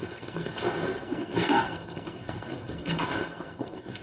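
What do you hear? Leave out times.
A spoon scooping thick chicken pot pie filling out of an enameled Dutch oven, with scrapes and several clinks against the pot.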